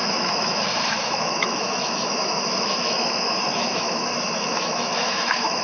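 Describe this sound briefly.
Steady chorus of insects trilling at several high pitches, unbroken throughout.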